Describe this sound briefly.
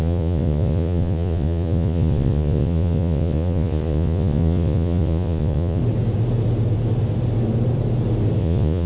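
Steady low rumble of a paint spray booth's air-handling fans, with the hiss of a compressed-air spray gun laying paint.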